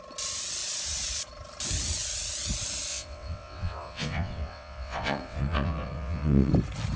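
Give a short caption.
Airless paint spray gun spraying black paint onto a metal wheelbarrow, a hiss that starts and stops over and over as the trigger is pulled and released. A low steady hum runs under the later bursts.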